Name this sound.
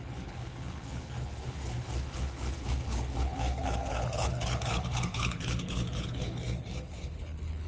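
car exhaust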